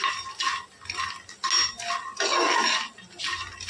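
Metal spoon stirring puffed fox nuts (makhana) around a metal pan as they roast in a little ghee: uneven, repeated scrapes and knocks of spoon on pan, each with a short metallic ring.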